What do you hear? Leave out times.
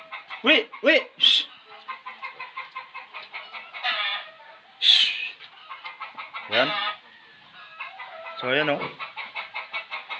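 Piglets squealing and grunting in a pen: many short pitched calls, a few of them high and shrill, over a fast run of grunts.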